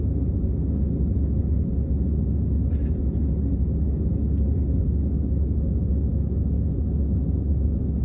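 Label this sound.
airliner cabin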